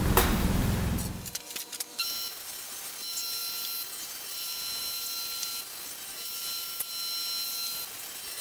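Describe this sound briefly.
A table saw cutting plywood panels, heard faint and thin with a steady high whine.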